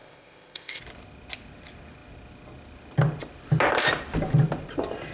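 Light metal clicks and clinks of a small wrench on the collet of a flexible-shaft rotary tool handpiece as a carving bit is changed. A few louder knocks and clatters follow about three seconds in, as tools are handled on the bench.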